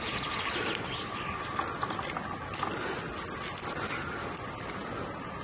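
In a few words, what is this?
rustling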